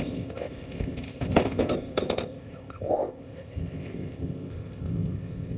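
Handling noise on a fishing boat: several knocks and rattles from the landing net and gear, and a short thud about two and a half seconds in, over a steady low rumble of wind on the microphone.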